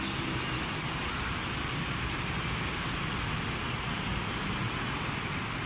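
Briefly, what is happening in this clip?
Steady city road traffic: cars and other vehicles passing, a continuous rumble and hiss with no single vehicle standing out.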